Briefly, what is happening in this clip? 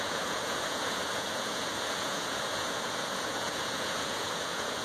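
A waterfall in full flow.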